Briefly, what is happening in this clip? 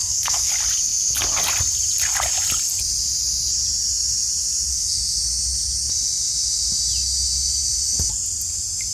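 Steady high-pitched insect chirring, with scattered soft swishes and splashes of bare feet wading through wet rice seedlings and shallow water.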